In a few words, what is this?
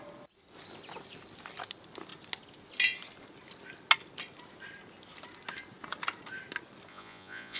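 cooking pan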